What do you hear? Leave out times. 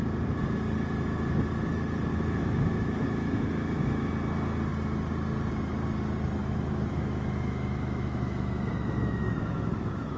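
Suzuki V-Strom 1000 motorcycle's V-twin engine running steadily under way.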